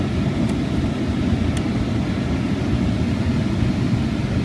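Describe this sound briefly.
Steady low rumble inside the cab of a 2014 Ram 1500 pickup with its engine idling. A few faint clicks come from the lower center-dash switches being pressed.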